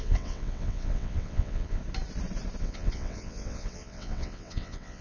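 Sliced onions frying in oil on a large flat iron tawa, with a few sharp scrapes and knocks of a flat metal spatula on the griddle, over a steady low rumble.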